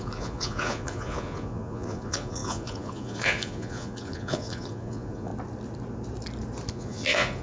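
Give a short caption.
A person chewing crunchy salad of lettuce, onion and cucumber: a long run of irregular crunches and mouth clicks.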